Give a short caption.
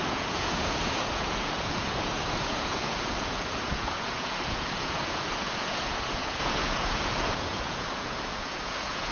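Steady rushing of ocean surf on the shore, with wind rumbling unevenly on the microphone.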